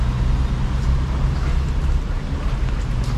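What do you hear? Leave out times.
Motor-vehicle traffic on a rainy street: a steady low engine rumble.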